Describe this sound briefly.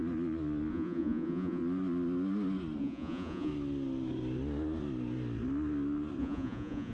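Dirt bike engine under load, revving up and falling back over and over as the throttle is worked and gears change.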